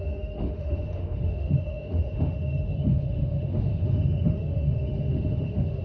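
Interior sound of an electric multiple-unit passenger train running along the line: a steady low rumble of wheels on rail with a constant whine above it, and irregular clicks and knocks from the wheels passing over the track.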